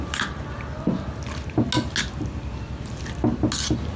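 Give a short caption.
Julienned radish and carrot being tossed by hand in chili paste in a ceramic bowl: wet squishing with irregular clicks and taps against the bowl. A steady low hum runs underneath.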